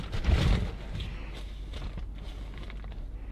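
Cardboard boxes and paper rustling and scraping as junk is shifted by hand, busiest in the first second, then faint scattered handling noises.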